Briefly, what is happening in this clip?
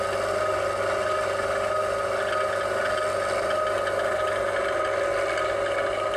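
Vevor electric wire stripper's motor running with a steady hum.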